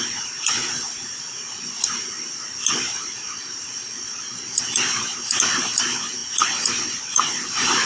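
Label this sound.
computer mouse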